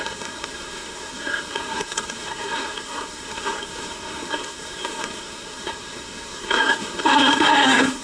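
Scraping and rubbing against a GoPro's underwater housing and its baited seabed frame, heard through the housing as short scratchy sounds, then a louder rasp lasting about a second and a half near the end.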